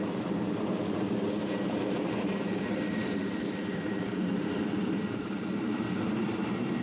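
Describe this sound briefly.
Erickson S-64 Aircrane heavy-lift helicopter running, its rotor and twin turbine engines making a steady, pitched drone.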